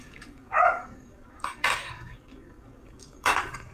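Forks clicking and scraping against a metal tray of noodles: two short, sharp clatters, about two seconds in and again near the end, after a brief muffled sound about a second in.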